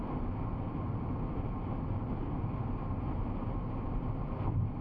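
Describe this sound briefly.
Steady road and engine noise inside a car's cabin at motorway speed: tyre rumble and a low drone with some wind hiss.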